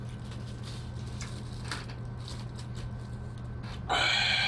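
A man's loud, brief wordless cry about four seconds in, over a low steady hum with a few faint clicks.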